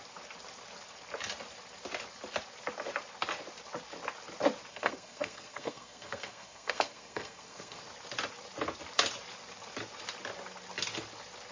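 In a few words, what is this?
foil pan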